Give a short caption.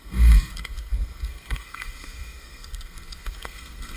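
Skis sliding over wet snow, with wind rumbling on the microphone and scattered clicks throughout.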